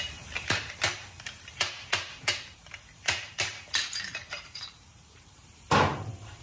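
Fork seal driver tapping a new seal into a motorcycle fork leg: a run of sharp metal clacks, two or three a second, then one louder knock about five and a half seconds in that rings briefly.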